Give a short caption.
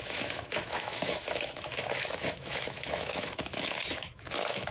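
Slime squeezed and kneaded by hand: a dense run of wet crackling and popping.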